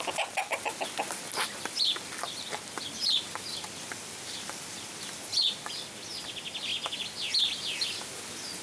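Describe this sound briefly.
Engine-driven inflator fan running at a steady pitch while a hot air balloon envelope fills.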